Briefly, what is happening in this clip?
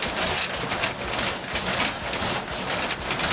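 Home-built quadruped robot dog stepping quickly in place: its leg motors and mechanisms clatter and its feet stamp on the carpeted floor in a fast, uneven rhythm.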